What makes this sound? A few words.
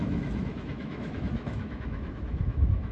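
train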